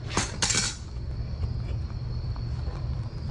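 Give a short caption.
Gas burner of a small metal-melting furnace running with a steady low rumble, under a steady high trill of crickets.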